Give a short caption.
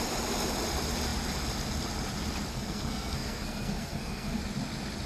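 Sea Ray 210 SLX bowrider's engine running steadily as the boat pulls away, with the hiss and churn of its prop wash.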